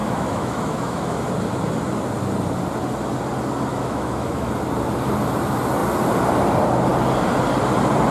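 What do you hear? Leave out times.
Diesel truck engine running at low speed with a steady low hum, amid street traffic noise.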